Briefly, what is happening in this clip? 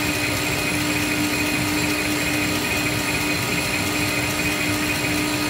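Laser cutter running while it engraves birch plywood: a steady whir with a low hum and a higher whine.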